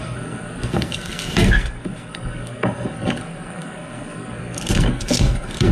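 Handling noise from fitting a plastic storage box with Velcro: one loud knock about one and a half seconds in, a few scattered clicks, then a quick run of clicks and rustles near the end.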